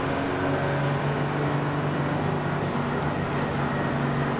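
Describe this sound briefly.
Detroit Diesel 6-71 two-stroke diesel engine of a 1961 Crown Coach bus running under way, heard from inside the cab.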